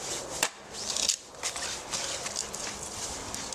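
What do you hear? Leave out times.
Ray Mears axe splitting small sticks for kindling on a log.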